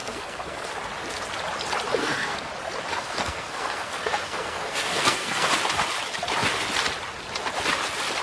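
Shallow river running over stones, with splashes from European bison wading through the water; the splashing picks up about halfway through.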